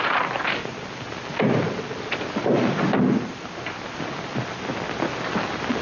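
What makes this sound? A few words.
knocks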